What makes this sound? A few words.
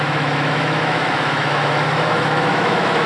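diesel locomotive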